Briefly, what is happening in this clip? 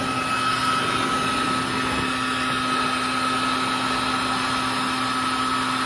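Handheld electric heat gun switched on and running steadily, its fan motor blowing with a steady hum and a high whine, as it heats shrink tubing over a soldered wire splice.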